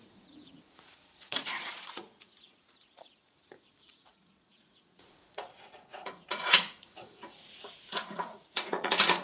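Metal kebab skewers clinking against each other and the steel sides of a charcoal grill as they are laid over the coals, in three short rattling bursts.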